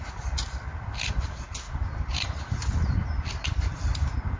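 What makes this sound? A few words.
knife whittling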